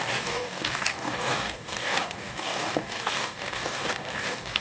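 Rubber-gloved hands working chili seasoning paste between the leaves of salted napa cabbage: irregular wet squishing and rustling with crisp little crackles from the leaves.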